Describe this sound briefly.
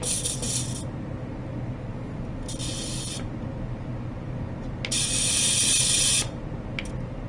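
Spray can hissing in separate bursts.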